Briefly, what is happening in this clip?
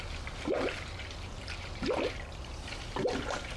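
Cooling system cleaner poured from a plastic bottle into a plastic funnel in a car's radiator filler neck: a steady trickling pour.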